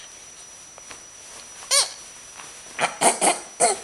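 Baby vocalising: one short high squeal about two seconds in, then a quick run of four short, loud fussing cries near the end.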